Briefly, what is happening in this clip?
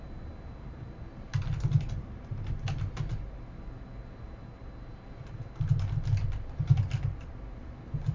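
Typing on a computer keyboard in bursts of fast keystrokes, with short pauses between them.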